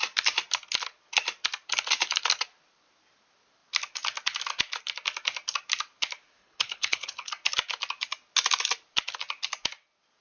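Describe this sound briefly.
Mechanical keyboard typing in quick runs of keystrokes with short pauses between them.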